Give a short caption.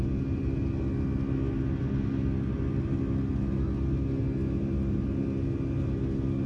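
Boeing 757-200's Pratt & Whitney PW2000-series turbofans at takeoff thrust, heard from a cabin seat over the wing: a steady, loud drone with a deep hum and several steady tones as the jet lifts off and climbs.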